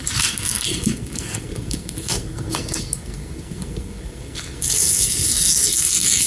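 Scissors snipping and fingers handling a rubber balloon: scattered small clicks and crackles, then a steady hiss for about two seconds near the end.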